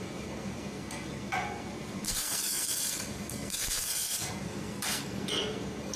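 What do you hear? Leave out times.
Arc welding on a steel tube gate frame.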